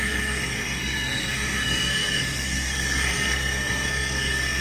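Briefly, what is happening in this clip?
Auldey SkyRover Navigator toy RC helicopter in flight: a steady high whine from its small electric motors over the low flutter of its spinning rotor blades.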